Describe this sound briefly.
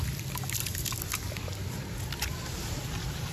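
Hands sloshing and squeezing through a basin of muddy water thick with crumbled gritty sand chunks, with splashing and scattered small gritty crackles. A steady low rumble runs underneath.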